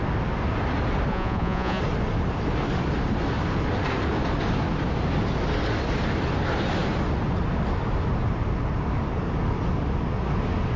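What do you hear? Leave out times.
Steady road traffic noise, the low rumble of vehicles on a city street, with a few brief louder moments.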